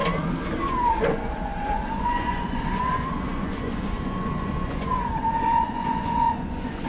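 Electric pallet truck's drive motor whining as it carries a loaded pallet, the pitch rising as it speeds up, holding steady while it travels, and falling as it slows near the end, with a few clicks and rattles.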